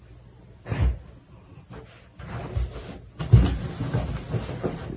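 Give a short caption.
A series of thuds and knocks with rustling and clatter in between.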